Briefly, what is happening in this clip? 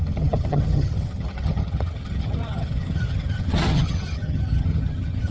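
Inside a vehicle's cabin, heard while driving slowly over a rough dirt track: a steady low engine-and-road rumble with scattered knocks and rattles from the body jolting over bumps.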